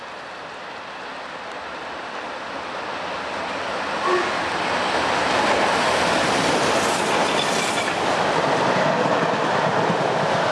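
Two LMS Black 5 4-6-0 steam locomotives hauling a train at speed, growing steadily louder as they come up and pass. The coaches' wheels then run by on the rails.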